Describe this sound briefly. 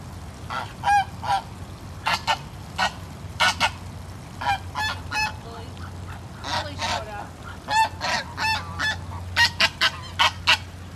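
Domestic geese honking in short, repeated calls, some single and some in quick runs.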